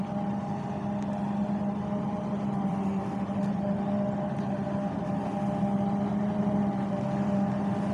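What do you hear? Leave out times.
Self-propelled forage harvester working through standing maize.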